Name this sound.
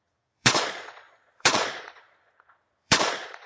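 pistol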